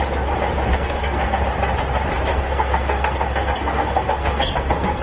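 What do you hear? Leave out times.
Shantui crawler bulldozer's diesel engine running under load with a rapid clatter from its steel tracks as it pushes sand.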